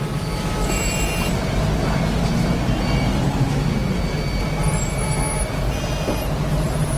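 Dense street traffic of cars, taxis and motorcycles at a traffic light, their engines running in a steady low rumble. Brief high-pitched tones come in twice, about half a second in and again around four and a half seconds in.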